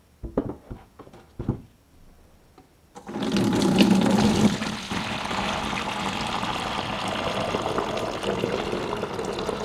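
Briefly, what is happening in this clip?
Wort poured from a large pot through a mesh strainer of spent barley into a plastic fermenter bucket.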